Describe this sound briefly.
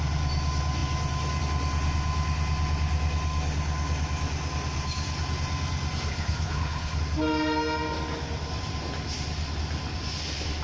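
Twin WDG4 (EMD GT46MAC) diesel locomotives accelerating a loaded goods train: a loud steady engine drone with a high turbocharger whine.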